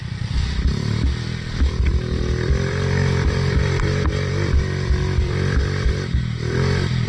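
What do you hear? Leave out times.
Small 50cc youth ATV engine revving up and down again and again as it is ridden hard over a rough dirt trail, with knocks and rattles from the machine jolting over bumps.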